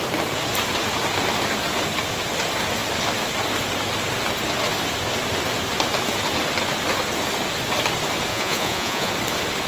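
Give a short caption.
Steady rain falling on a wet concrete patio, with scattered sharper ticks of single drops.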